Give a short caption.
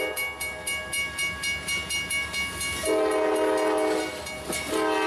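A freight locomotive's multi-chime air horn sounds long, long, short, long, the grade-crossing signal, over a crossing bell ringing steadily.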